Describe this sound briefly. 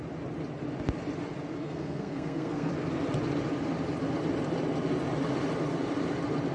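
Heavy rain and rushing floodwater in a string of short clips that cut off abruptly: first a deep rumble.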